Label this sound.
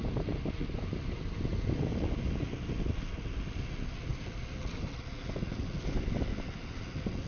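wind noise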